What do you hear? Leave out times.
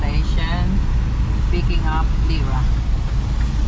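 Steady low rumble of a car's cabin noise while driving on a wet road.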